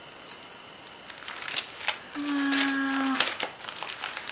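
The plastic sleeve pages of a sticker storage album rustle and crinkle as they are turned, with light clicks and scrapes. About halfway through, a person hums one steady note for about a second.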